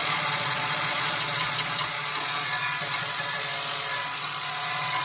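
Angle grinder with a flap disc running steadily and sanding rust off the thin steel window frame of a VW T4 tailgate: a constant motor hum under a rasping grinding noise.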